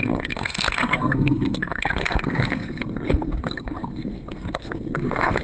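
Muffled sloshing and gurgling of sea water around a camera held just under the surface, with many sharp knocks and clicks scattered throughout.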